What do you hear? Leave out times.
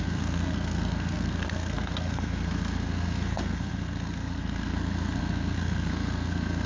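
Volvo EC55C mini excavator's diesel engine idling steadily, with a few faint clicks here and there.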